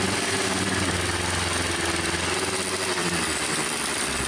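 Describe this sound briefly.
Two-stroke chainsaw engine running flat out to drive a Lewis capstan winch that is hauling a car up trailer ramps.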